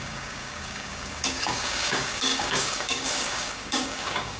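Metal tongs clinking against a stainless steel pan as braised pork ribs are turned in a thickened gravy, over a steady sizzle from the reducing sauce. The clicks begin about one and a half seconds in and come roughly twice a second.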